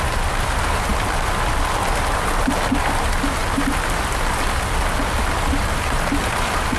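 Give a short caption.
Steady rain falling on garden surfaces, an even hiss of drops.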